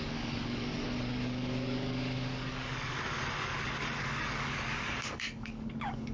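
Butane jet-flame torch lighter burning with a steady hiss and a low hum as it toasts and lights the foot of a cigar. Two sharp clicks come about five and a half seconds in.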